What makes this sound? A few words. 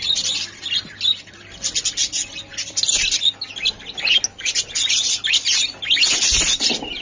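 budgerigar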